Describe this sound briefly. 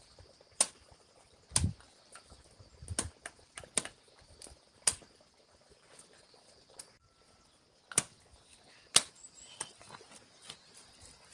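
Machete chopping cassava stems into short planting cuttings: sharp single chops at irregular intervals, about a dozen in all. A faint steady high-pitched hum runs underneath.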